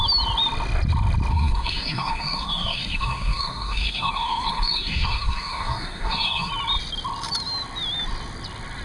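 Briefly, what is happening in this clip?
Savanna birds calling.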